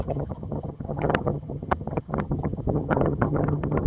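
Wind gusting across the microphone: a buffeting rumble that builds and grows louder over the few seconds.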